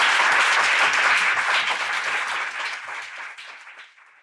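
Audience applause, many hands clapping together, fading away over the last couple of seconds.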